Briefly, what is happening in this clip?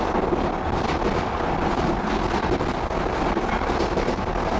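Passenger train running along the track, heard from an open coach window: a steady rumble and rush with wind buffeting the microphone, and occasional sharp clacks.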